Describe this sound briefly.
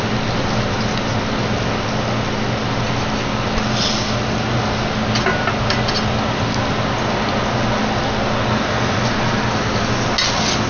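Toast fillings sizzling on a flat griddle over a steady low hum, with a metal spatula scraping and clicking against the griddle a few times.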